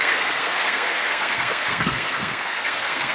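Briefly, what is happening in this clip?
Torrential rain pouring down in a steady hiss.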